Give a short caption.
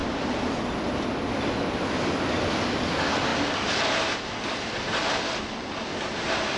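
Union Pacific diesel freight train passing.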